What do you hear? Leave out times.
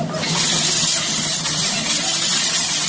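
Transmission parts being sprayed down for cleaning.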